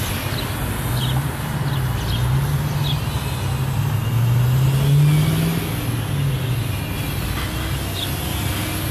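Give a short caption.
Wind rumbling on the microphone outdoors.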